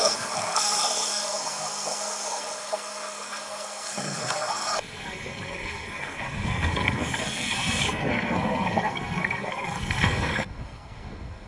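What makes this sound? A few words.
air bubbles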